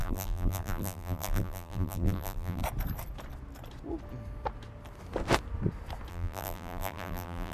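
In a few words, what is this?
footsteps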